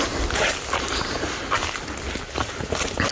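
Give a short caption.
Footsteps on a loose rocky path: stones crunching and clicking underfoot in a handful of quiet, irregularly spaced steps.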